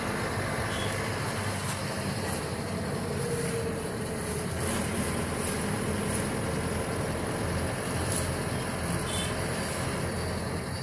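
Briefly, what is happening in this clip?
Engine and road noise of a moving cab, heard from inside: a steady rumble with a faint engine hum that rises and falls in pitch a few times.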